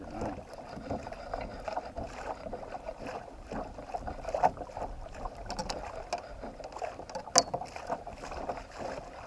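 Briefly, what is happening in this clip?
Water lapping and sloshing irregularly against the hull of a drifting kayak, with a few short knocks against the boat.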